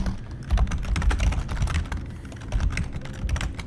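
Typing on a computer keyboard: a quick, irregular run of key clicks as a terminal command is entered.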